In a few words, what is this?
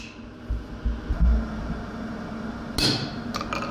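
hammer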